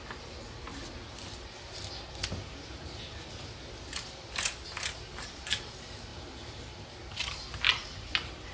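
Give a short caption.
Scattered sharp clicks and taps, about a dozen at irregular intervals, from a hand rubbing mustard into raw pork ribs on a metal baking sheet, over a steady low room hum.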